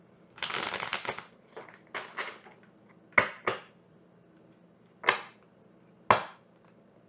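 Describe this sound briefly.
Tarot cards being shuffled and handled: a string of sharp card slaps and clicks.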